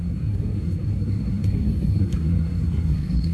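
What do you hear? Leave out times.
Off-road vehicle's engine running steadily at low speed over a deep rumble.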